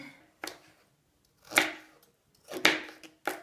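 Kitchen knife chopping a carrot into cubes on a plastic cutting board: about five sharp knocks of the blade striking through onto the board, at uneven intervals.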